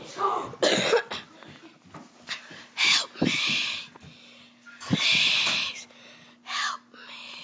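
A person making harsh coughing and gasping sounds in about six short bursts, the loudest about a third of the way in and again near three-quarters.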